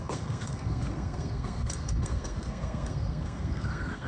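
Footsteps on stone paving, with scattered sharp clicks over a low rumble.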